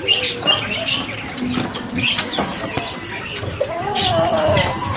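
Backyard chickens clucking and calling, with a small bird's short high chirps, three in a row, twice.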